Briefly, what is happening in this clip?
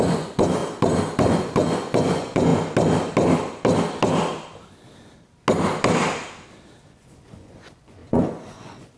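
A small hammer tapping steel taper pins into a lathe compound's cast-iron screw bracket.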